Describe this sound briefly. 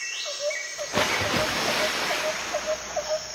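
Birdsong: repeated short chirps, quick falling whistles and a fast trill.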